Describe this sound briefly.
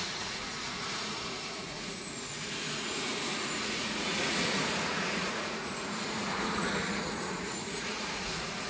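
Small turbine engine of an RC Elite Aerosports Havoc model jet running: a high whine that glides up and down in pitch over a rushing noise.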